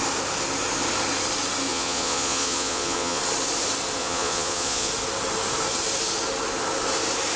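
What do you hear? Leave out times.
Liquid sachet packing machine (milk/water form-fill-seal type) running with a steady mechanical hum and whir.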